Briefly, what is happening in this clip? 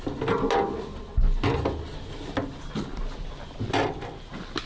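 Handling at an aluminium dog box: scattered clicks and knocks as a collar is fastened on a pointing dog.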